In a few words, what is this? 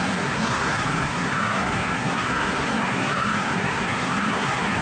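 animal call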